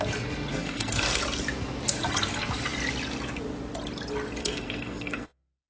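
Cold water poured from a glass measuring cup into a glass bowl of dissolved strawberry gelatin, splashing and dripping as it is stirred with a silicone spatula. It cuts off suddenly about five seconds in.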